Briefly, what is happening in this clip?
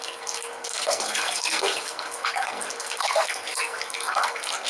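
Khaki Campbell ducklings splashing and dabbling in shallow bathtub water: a steady patter of small, irregular splashes and drips.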